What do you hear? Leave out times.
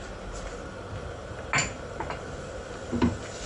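A few faint, separate knocks and clinks of a spoon against a stainless steel cooking pot while a curry is stirred.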